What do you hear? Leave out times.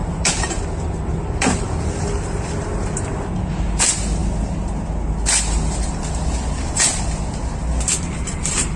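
Machete chopping through brush and thin branches.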